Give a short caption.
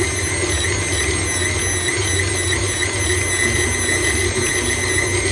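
KitchenAid Classic stand mixer's motor running steadily, its flat beater turning flour and water into dough, with a low hum and a constant whine.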